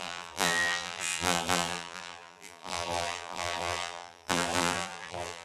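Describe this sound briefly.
Pistol shots fired in quick pairs and strings, with short pauses between strings, during a run of a practical-shooting stage. After a few of the later shots comes a brief metallic ringing.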